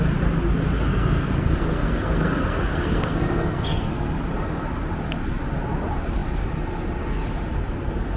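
Street traffic going by, with a steady low rumble of wind on the microphone from a moving bicycle. A short high tone about four seconds in and two sharp clicks near the end.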